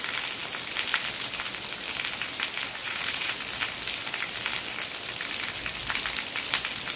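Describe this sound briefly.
Heavy rain, with runoff water pouring off the eaves of a traditional Korean tiled temple roof.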